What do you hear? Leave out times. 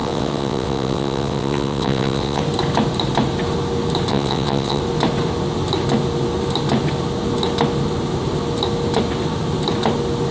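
Gerber computerized flatbed cutting table running: a steady machine hum with a constant tone, overlaid by frequent irregular sharp clicks and taps as the cutting head works across the material.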